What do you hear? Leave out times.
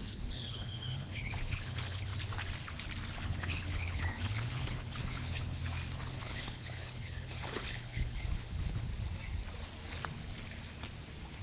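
A steady, high-pitched insect chorus drones throughout over outdoor ambience.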